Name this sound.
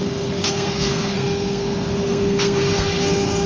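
CNC router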